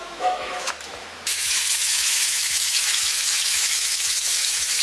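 Fish frying in hot oil in a pan: a dense, steady sizzle that starts suddenly about one and a half seconds in. Before it, a few knocks of a knife chopping okra on a wooden board.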